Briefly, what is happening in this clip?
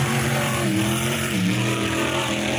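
Racing speedboat's engine running hard at high revs as it speeds down the water, its pitch dipping briefly and climbing back several times.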